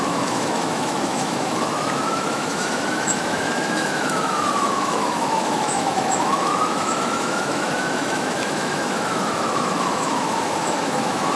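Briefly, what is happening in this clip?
An emergency-vehicle siren wailing, faint.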